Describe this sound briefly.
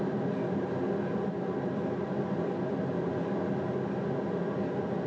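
Recording of two industrial fans played back as white noise: a loud, steady whirring with several even hum tones running through it, unchanging throughout.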